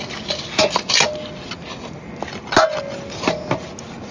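Machete chopping into a pig's head in a steel basin: three sharp chops, then two lighter ones, most followed by a short metallic ring.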